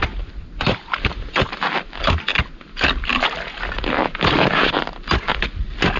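Two steel-tipped ice chisels (ice spuds) chopping into river ice: irregular sharp strikes, a few a second from the two men, with crunching and scraping of broken ice between blows.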